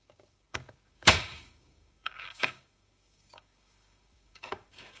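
A cleaver knocking on a wooden cutting board while garlic is being prepared: several separate thuds, the loudest a little over a second in, a pair near the middle and one more near the end.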